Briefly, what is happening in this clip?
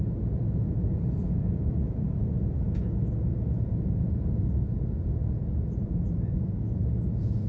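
Steady, deep-rumbling cabin noise of a Boeing 777-300ER climbing out after takeoff, heard from a window seat by the wing: its GE90-115B turbofans running at climb power.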